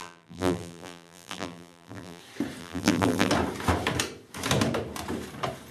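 Indesit front-loading washing machine's door opened by hand, then laundry pulled out of the drum: a series of knocks and clicks with rustling between them.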